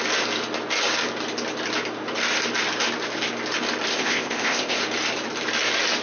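Package of dry muffin mix rustling and crinkling in repeated bursts as it is shaken and emptied into a stainless steel mixing bowl.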